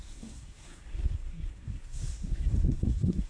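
A garden hose's pistol-grip spray nozzle sends a jet of water hissing onto a shrub bed. Under it runs an irregular low rumble, loudest a little after two and a half seconds in.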